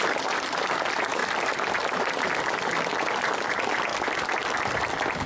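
A crowd applauding, dense, even clapping that holds steady without a break.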